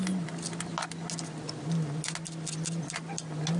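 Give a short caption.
Kitchen knife chopping okra and long beans on a wooden cutting board.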